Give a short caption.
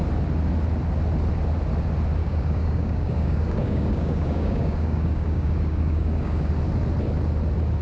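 Cessna 172's four-cylinder piston engine and propeller droning steadily in flight, with a strong rush of wind over the microphone.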